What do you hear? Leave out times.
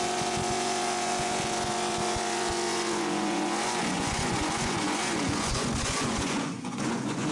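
Ford Mustang engine revved hard during a burnout, its rear tyres spinning on the tarmac.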